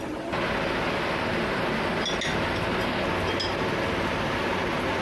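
Steel kitchenware clinking on the counter as a lemon drink is made: two short metallic clinks close together a little past two seconds in and a fainter one later, over a steady background hiss.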